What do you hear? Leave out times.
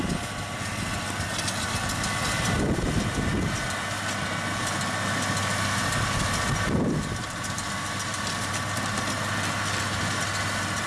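Tractor diesel engine running steadily under load, pulling a McHale round baler that gathers and compresses grass into a bale.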